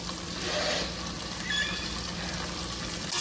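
Ground beef sizzling steadily in a steel pot on the stove. One sharp knock near the end as the stirring utensil strikes the pot.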